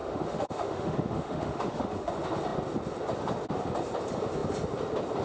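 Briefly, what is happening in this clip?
Alishan Forest Railway train running on its narrow-gauge track, a steady rumble with the wheels clacking.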